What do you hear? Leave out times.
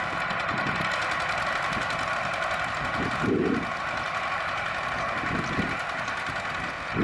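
Kubota walking tractors' single-cylinder diesel engines running steadily as they plow. A few brief low rumbles break in.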